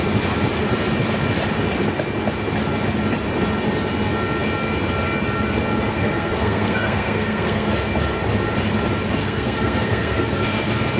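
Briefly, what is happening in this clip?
Loaded covered hopper cars of a freight train rolling past: steel wheels clacking over the rails in a steady rhythm, with a faint steady high ringing tone over the rumble.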